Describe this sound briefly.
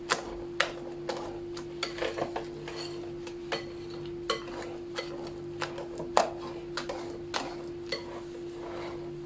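Wire whisk stirring thick cake batter in a glass bowl, its metal wires clicking irregularly against the glass. A steady low hum runs underneath.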